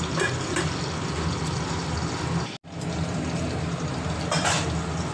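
A pan of mung dal boiling on a gas stove: a steady bubbling over a low rumble, with a few sharp pops of bursting bubbles. The sound cuts out briefly about halfway.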